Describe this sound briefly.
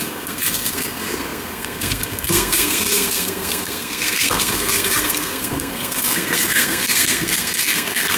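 Chef's knife slicing and scraping along the rib bones of a venison saddle on a bamboo cutting board while the back meat is cut free, with irregular clicks and scrapes of the blade on bone and board.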